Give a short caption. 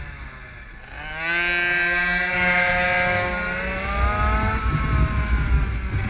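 Small two-stroke minimoto engine ridden hard around a track. Its high-pitched note climbs steeply on each straight and drops away into the corners, again and again, over wind rumble on the helmet microphone.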